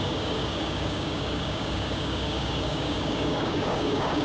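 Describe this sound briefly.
Loud, steady drone of a Nanchang warbird trainer's radial engine and propeller, heard from inside the cockpit.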